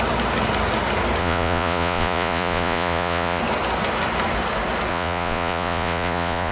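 Model passenger train rolling along its track, a steady rushing noise of wheels on rail with faint light ticks through it.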